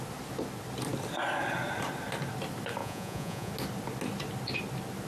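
Scattered light clicks and taps of small metal lockpicking tools being handled and tried in a lock, with a brief metallic scrape about a second in and two sharper clicks around three and a half seconds in.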